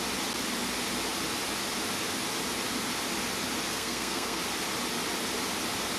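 Steady, even rushing noise with no distinct knocks, clicks or tool sounds.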